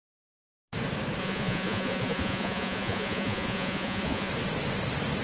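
Waterfall: steady rushing of falling water, starting suddenly about half a second in after silence.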